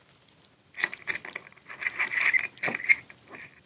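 Small screwdriver turning a screw to fasten a hot-shoe mount onto an aluminium camera cage: a run of small metal clicks and a squeaky scraping, starting about a second in and stopping near the end.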